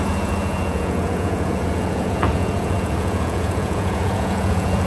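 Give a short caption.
The 2016 Cadillac Escalade's 6.2L V8 idling steadily with a low hum.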